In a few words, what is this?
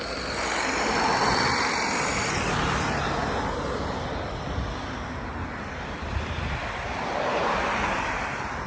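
road traffic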